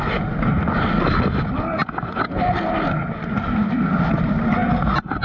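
Muffled rubbing and rumble of a fighter's surcoat and armour against a body-worn camera as he moves, with a few sharp metallic clinks of armour, over the murmur of voices in the hall.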